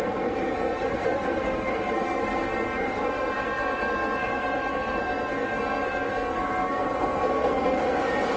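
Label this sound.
diesel locomotive engine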